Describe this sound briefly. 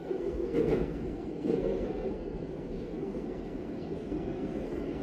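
R160 New York City subway car running at speed through a tunnel, heard from inside the car: a steady rumble of wheels on rail, broken by occasional sharp clacks over rail joints.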